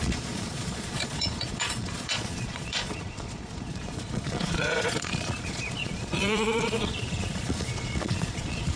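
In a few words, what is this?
sheep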